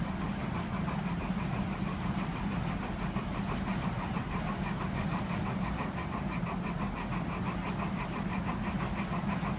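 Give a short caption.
Great Pyrenees dog panting steadily and rapidly, over the steady low hum of electric fans.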